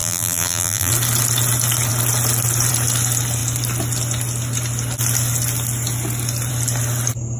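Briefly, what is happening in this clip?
A battered clump of leftover pasta frying in hot oil.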